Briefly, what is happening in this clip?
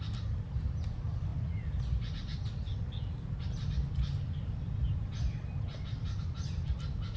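Birds chirping in short, scattered calls and little glides, over a steady low rumble, with occasional sharp clicks.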